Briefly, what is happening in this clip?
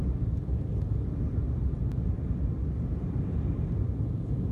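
Cabin noise of a jet airliner on its takeoff run: the engines at takeoff power and the runway roll make a steady, loud, low rumble.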